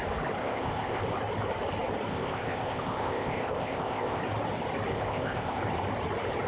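Small waterfall running over rock ledges into a pool: a steady, even rush of water.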